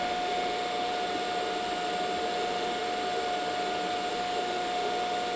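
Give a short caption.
Steady fan noise, a constant airy hiss with a steady hum-like whine and no welding crackle.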